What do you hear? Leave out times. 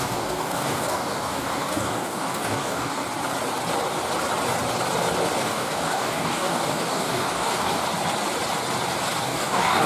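H0-scale model freight train of rolling-highway wagons carrying model trucks, running steadily along the layout's track with a continuous running noise of wheels on rails.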